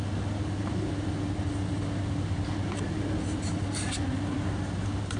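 Steady low rumble, with a few brief scratchy clicks about halfway through and again near the end.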